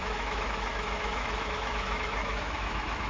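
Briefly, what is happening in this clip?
A 40-foot boat's inboard engine idling with a steady hum, heard from inside the wheelhouse.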